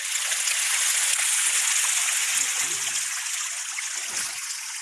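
Steady splashing and churning of water as a crowd of pangasius catfish thrashes at the pond surface in a feeding frenzy.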